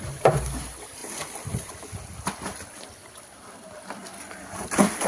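Water sloshing and splashing as live fish are netted out of plastic drums and tipped into a pond, with two louder sudden splashes, about half a second in and near the end.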